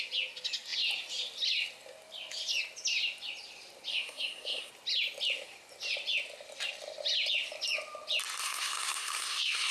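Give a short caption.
Small birds chirping over and over.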